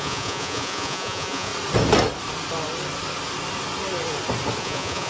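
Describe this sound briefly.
Sawmill machinery running with a steady noise.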